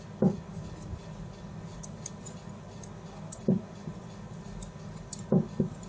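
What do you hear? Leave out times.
Metal knitting needles knocking and clicking against each other as cloth-strip stitches are worked.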